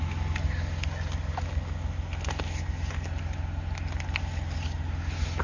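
A car engine idling: a steady low rumble. Light clicks and scrapes from a nylon zippered carry bag being handled sound over it.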